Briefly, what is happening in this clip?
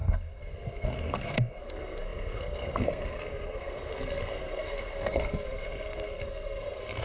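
Splashing and knocking as the camera goes into the sea.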